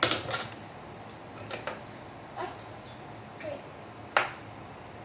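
Large plastic cooking-oil bottle being handled and its screw cap twisted on: a few sharp plastic clicks and knocks, the loudest about a quarter second in and near the end, over a steady low hum.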